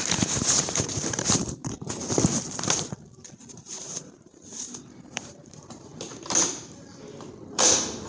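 Phone microphone handling noise: irregular rustling and scraping as the phone rubs against clothing, with a few knocks, a sharp one about two seconds in and the loudest near the end.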